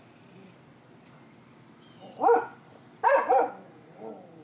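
Dog barking: one bark about halfway through, then two quick barks and a fainter one near the end.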